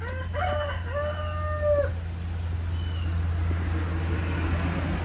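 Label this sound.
rooster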